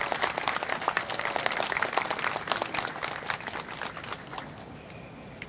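A small crowd clapping, many separate hand claps that thin out and die away about four seconds in.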